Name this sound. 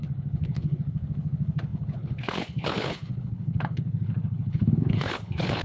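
impact wrench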